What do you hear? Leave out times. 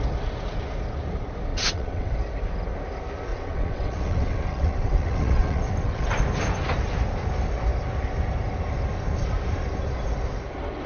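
Two EMD two-stroke diesel locomotives, a GP9 and a GP18, running steadily as they slowly pull a cut of hopper cars past, a continuous low engine rumble.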